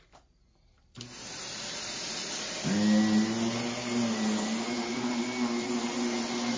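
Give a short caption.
Rotary floor machine with a shampoo tank scrubbing a rug.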